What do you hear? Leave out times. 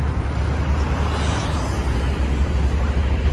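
Steady road-traffic noise, a continuous low rumble with no single vehicle standing out.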